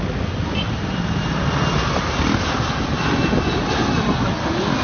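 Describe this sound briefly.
Airliner's jet engines rumbling steadily as the plane passes and climbs away, with a faint high whine that sinks slowly in pitch.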